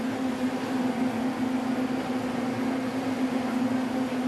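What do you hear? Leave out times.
Electric blender running steadily at a constant pitch, blending fruit for juice.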